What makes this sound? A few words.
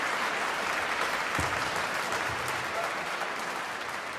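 applause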